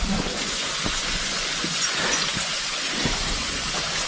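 A stream running steadily over rocks into a pool, a soft even rush of water, with a few faint light knocks over it.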